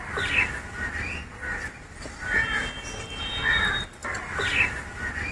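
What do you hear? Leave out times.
Crows cawing again and again in short runs of harsh calls.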